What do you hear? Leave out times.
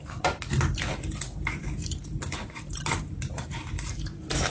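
A man eating: chewing and biting, with many short clicks and scrapes of a metal fork and spoon against a foil food tray, over a low steady room hum.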